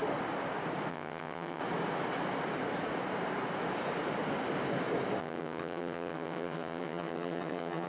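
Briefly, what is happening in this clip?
NJ Transit electric commuter train passing close alongside a station platform.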